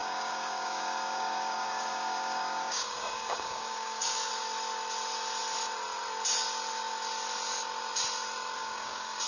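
Paint spray gun hissing in about six short bursts as the trigger is pulled, over a steady machine hum.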